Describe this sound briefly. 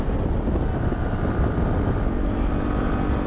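Yamaha R15 V4's 155 cc single-cylinder engine running at a steady high-speed cruise, around 100 to 110 km/h. Its steady hum is heard under heavy wind rush on the microphone.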